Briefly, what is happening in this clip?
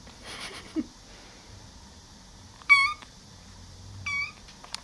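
Young kitten mewing.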